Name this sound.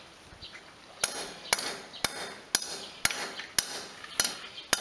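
hammer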